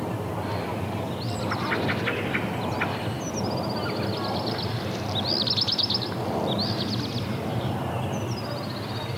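Steady low rumble of a jet airliner cruising high overhead, with several birds calling repeatedly over it in short high trills.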